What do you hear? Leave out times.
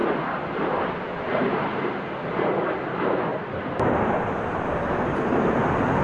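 Jet engine noise from an airliner climbing out after takeoff: an Embraer E190's GE CF34 turbofans at climb power, a loud, steady rushing.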